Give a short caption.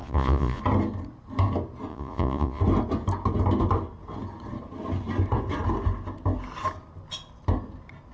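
Fuel pump and sending-unit assembly being fitted into the opening of a metal gas tank: irregular scraping and rubbing, with clicks and knocks of the sender plate and metal fuel lines against the tank.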